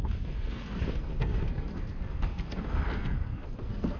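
Wind buffeting the microphone in a steady low rumble, over choppy lake water lapping around a small boat.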